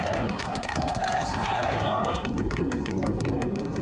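Several men shouting and cheering on an open football pitch just after a goal. Their yells rise and fall and die away after about two and a half seconds, over a scatter of sharp knocks.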